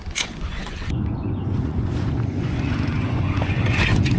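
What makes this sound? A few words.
boat motor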